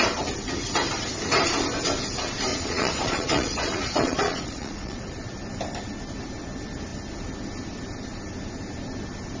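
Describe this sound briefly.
Food frying in a pan over a gas burner, a steady hiss.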